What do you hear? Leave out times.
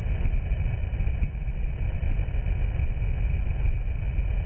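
Suzuki DR-Z400SM single-cylinder engine revving up as the bike accelerates.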